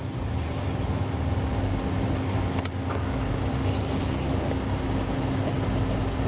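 Steady, loud running noise of a machine, with a constant low hum under it, and a single short click about three seconds in.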